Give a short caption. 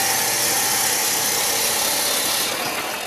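Electric chop saw with a 14-inch diamond blade cutting through a clay brick.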